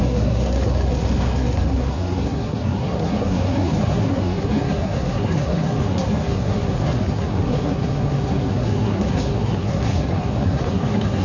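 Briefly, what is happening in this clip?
Solaris Urbino 15 III city bus heard from inside the passenger cabin while driving.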